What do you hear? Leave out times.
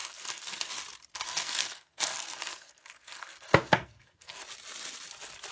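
Clear plastic wrap and bags crinkling and rustling as they are handled and pulled away, in long stretches with short pauses.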